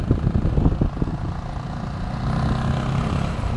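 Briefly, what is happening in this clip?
Motorcycle engine running while riding, with wind buffeting the microphone.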